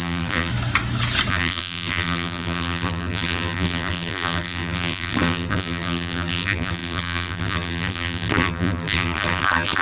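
Handheld sprayer misting a mold-removal product onto wet wall studs and drywall: several bursts of hiss with a few sharp clicks, over a steady low hum.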